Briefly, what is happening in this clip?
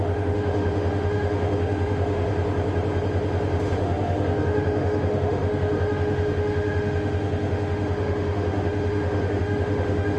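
Diesel locomotive engine running at close range.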